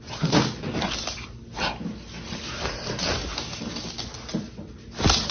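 A small dog making short, irregular play sounds while tussling with a person's hand on a hard floor.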